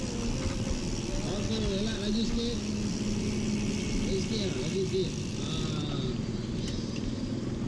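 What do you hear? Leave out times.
Wind buffeting an action camera's microphone while riding a mountain bike at about 20 km/h, a steady low rumble, with indistinct voices of other riders in the group.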